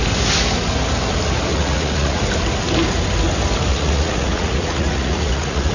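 Steady background noise of a large, busy exhibition hall, an even wash with no clear single source, with a brief swish about half a second in.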